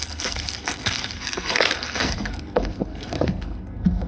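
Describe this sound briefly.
Plastic courier mailer being torn open and crumpled.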